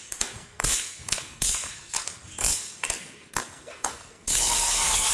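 Irregular sharp thuds and taps echoing around a large sports hall during a handball game, about one or two a second. About four and a half seconds in, a sudden loud steady noise with a faint wavering tone takes over.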